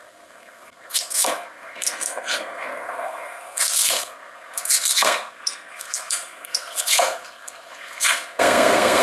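A chef's knife slicing through a cucumber onto a plastic cutting board: about ten separate crisp cuts, each ending in a tap on the board, spaced irregularly a second or so apart. A faint steady hiss of room noise comes in near the end.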